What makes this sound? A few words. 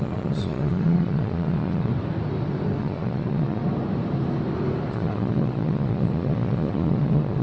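car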